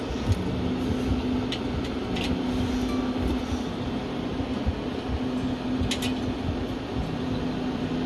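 Steady hum of a GQF Sportsman 1502 cabinet incubator's fan running, with a few light clicks as its plastic egg trays are handled.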